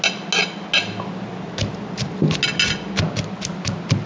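A metal spoon clinking and scraping on a china plate as chopped garlic is pushed off into a mortar. Then a wooden pestle starts pounding in the mortar, a run of quick knocks, several a second, through the second half.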